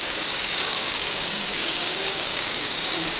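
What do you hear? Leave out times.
Chopped onions, tomatoes and ground spices frying in oil in a non-stick pan: a steady sizzle.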